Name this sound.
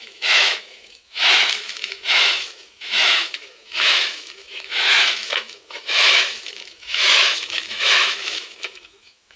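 broom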